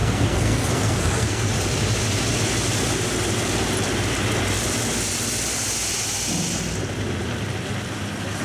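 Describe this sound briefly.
Heavy diesel plant running while railway ballast stones slide and rattle out of a tipping wagon and are pushed about by bucket and blade.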